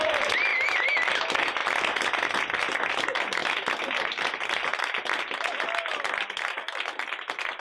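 Small audience applauding, dying away gradually over the last few seconds.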